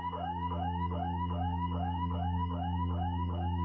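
A siren warbling rapidly up and down, about four rises and falls a second, over a steady low hum.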